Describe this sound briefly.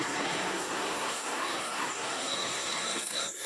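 Passenger train coaches rolling past on the adjacent track: a steady, dense rumble and rattle of wheels on rails.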